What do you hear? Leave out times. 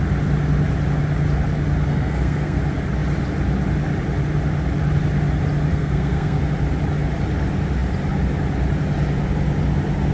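Steady low rush of flowing creek water with a constant low hum beneath it, unchanging throughout.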